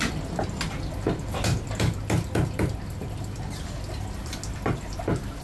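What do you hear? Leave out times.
Chinese cleaver chopping marinated goose on a thick round wooden chopping block: a dozen or so sharp knocks, bunched in quick runs of four or five, over a steady low hum.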